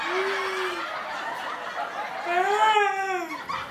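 A woman laughing and squealing in a high voice. About two and a half seconds in, one long drawn-out cry rises and then falls in pitch.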